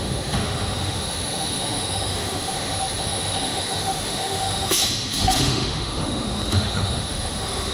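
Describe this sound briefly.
Spiral paper tube machine running, a steady mechanical hum with a thin whine from the winding belt and drive.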